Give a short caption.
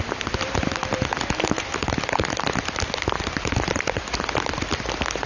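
Heavy rain falling, a dense, steady patter of drops hitting close by.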